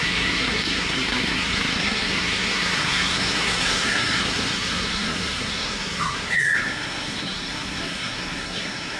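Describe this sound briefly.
Steady engine noise that slowly fades away.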